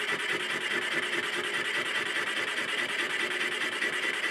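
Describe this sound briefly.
Boring bar in a milling machine's boring head cutting the bore of a cast-iron bearing block, a steady scraping cut.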